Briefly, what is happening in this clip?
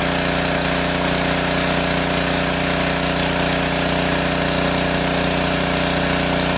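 Engine-driven water pump running steadily at a constant speed with a fast low throb.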